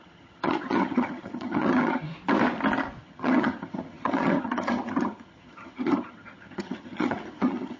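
Plastic bottles holding dog treats, hung on a wooden dowel, knocked and swung by a husky's nose: a series of short clattering knocks, roughly one a second, with the treats rattling inside.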